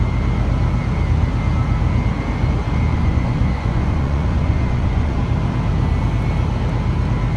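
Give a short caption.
New Intercity Fleet double-deck electric train moving slowly along the platform.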